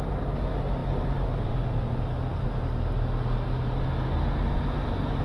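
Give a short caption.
Benelli TRK 502's parallel-twin engine running steadily while the motorcycle is ridden, with wind and road noise over the camera microphone.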